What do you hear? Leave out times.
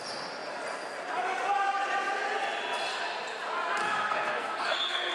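Indoor basketball game in a gym: the ball bouncing as players dribble, sneakers squeaking on the court, and players and spectators calling out, all echoing in the hall.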